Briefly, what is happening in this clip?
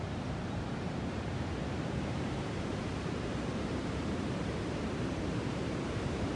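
Steady, even rush of the Tambre river's flowing water.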